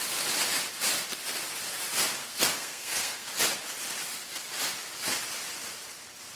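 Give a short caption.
Thin plastic sheeting rustling and crinkling as it is spread out and smoothed over by hand, in a string of quick swishes.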